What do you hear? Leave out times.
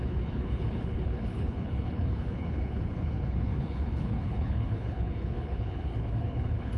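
Tokyo Metro Namboku Line subway train running through a tunnel, heard from inside the car.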